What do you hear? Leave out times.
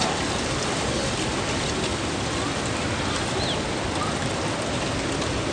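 Steady outdoor background hiss with a few faint ticks.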